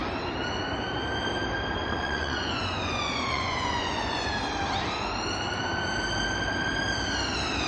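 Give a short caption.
Emergency-vehicle siren in a slow wail.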